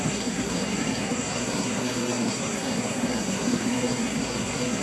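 A cricket chirping steadily, about three short high chirps a second, over a steady low hum.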